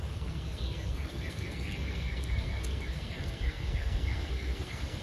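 A bird singing a run of about a dozen short, evenly spaced notes, some three a second, that stops shortly before the end, over a low rumble on the microphone.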